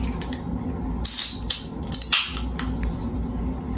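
A Sprite soda can being opened by its pull tab. It gives a sharp crack and a hiss of escaping carbonation about a second in, then a second, shorter hiss about a second later.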